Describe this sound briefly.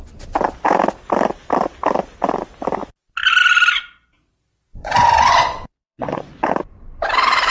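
Raccoon vocalizing.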